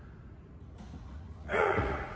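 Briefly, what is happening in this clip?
A man breathing hard, winded from a rowing and heavy barbell snatch workout.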